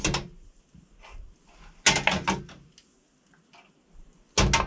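Glass half-litre jars knocking and clinking against each other and the stainless steel autoclave pot as they are set down inside. There are three quick runs of sharp knocks with a short ring: one at the start, one about two seconds in, and one near the end.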